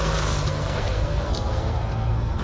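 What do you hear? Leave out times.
Chevrolet Equinox SUV running and being driven slowly, heard from inside the cabin.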